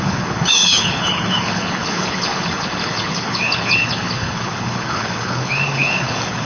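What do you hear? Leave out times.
A bird calling outdoors: three short calls.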